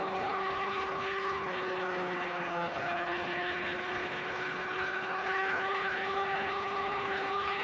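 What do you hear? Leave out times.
2018 Yamaha R6's inline-four engine through an Akrapovic full-system exhaust, revving high under load.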